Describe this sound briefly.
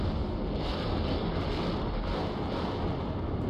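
Loud, dense rumbling and crackling from the sparking electric arcs of a mad-scientist lab machine.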